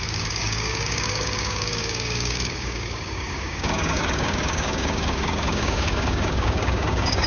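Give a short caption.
Diesel tractor engines idling steadily.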